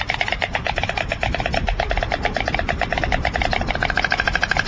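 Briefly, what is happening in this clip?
White storks clattering their bills.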